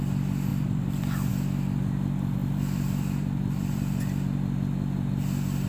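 A steady low mechanical hum, like a motor or engine running, holding one even pitch and level.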